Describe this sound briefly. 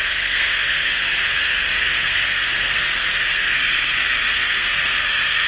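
Ford 7000 tractor's four-cylinder diesel engine running steadily after a cold start, heard as an even hiss-like noise that does not change.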